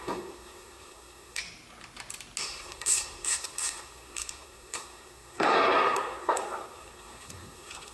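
Hand tools and bolts working at the ignition body plate on a 1954 Victoria Bergmeister V35 engine while its bolts are pulled out: scattered small metal clicks and taps, with one sharp metal clank about five and a half seconds in that rings away over about a second.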